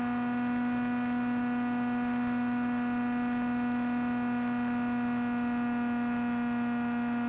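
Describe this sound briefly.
Steady whine from the electric motor of a small FPV plane running in flight, heard through its onboard audio as a stack of even tones.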